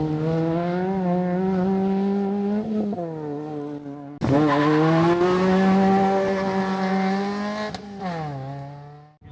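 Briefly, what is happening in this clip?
Volkswagen Polo 1600cc rally car engine at high revs, its note climbing and dropping sharply again and again with throttle and gear changes. The sound is edited from several clips that cut abruptly one to the next.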